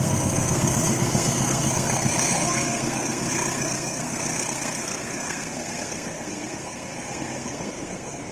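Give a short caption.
A diesel-electric locomotive hauling a passenger train approaches, its engine growing steadily louder.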